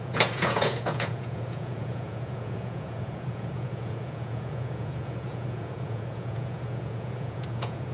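A steady low hum, with a short clatter of a marker and scissors being handled on a metal workbench about half a second in and a single faint click near the end.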